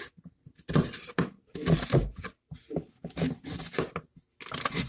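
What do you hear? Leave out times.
Kitchen knife slicing green bell peppers on a plastic cutting board.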